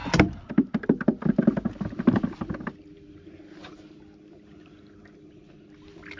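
A quick, loud clatter of knocks and rattles for about three seconds. It stops and gives way to a steady electric hum from a bow-mounted trolling motor.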